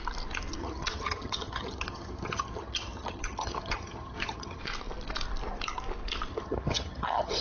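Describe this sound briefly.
Close-up eating sounds of stir-fried snails in the shell: a steady run of small clicks and chewing as the shells are handled and the meat eaten.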